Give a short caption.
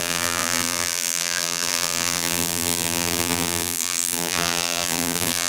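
Carpet extractor (Aqua Pro Vac) running steadily, with the hiss of spray and suction as its clear upholstery tool is drawn over a cloth car seat.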